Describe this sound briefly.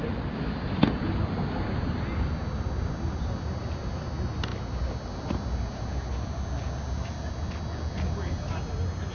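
Outdoor ballfield ambience.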